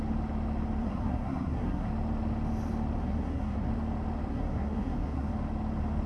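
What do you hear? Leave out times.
BMW R 1200 GS Adventure's boxer-twin engine running at a steady cruising speed, heard from on the bike: a constant low drone with an even rush of wind noise and no gear changes or revving.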